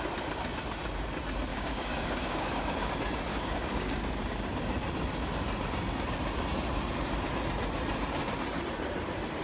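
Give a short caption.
Freight train passing close by, a long string of tank cars rolling past with their steel wheels running on the rails.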